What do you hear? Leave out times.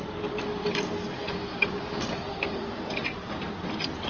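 A person chewing a sauced chicken wing: scattered small wet mouth clicks and smacks throughout.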